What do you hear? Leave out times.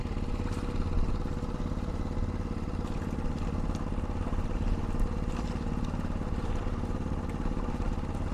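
Small generator engine running steadily at a constant speed.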